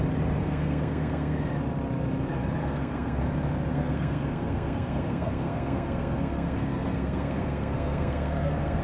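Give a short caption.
Quad bike (ATV) engine running while riding, its note drifting slightly up and down with the throttle, over a steady low rush of wind on the microphone.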